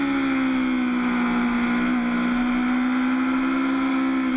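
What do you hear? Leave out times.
Motorcycle engine at speed on a race track: the engine note rises and falls gently with the throttle through the corners.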